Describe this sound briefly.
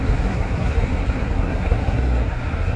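Polaris snowmobile engine being started: a few short sputtering tries.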